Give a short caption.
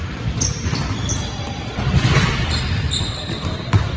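A basketball bouncing on a hardwood gym floor as a player dribbles: a few sharp bounces.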